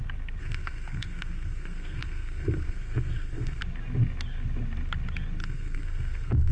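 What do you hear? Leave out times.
Car's engine and tyres on a wet, rough road, heard from a camera mounted on the vehicle's front.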